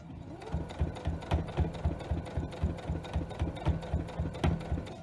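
Electric sewing machine stitching a seam at about five stitches a second. It picks up speed over the first second, runs steadily, and stops near the end.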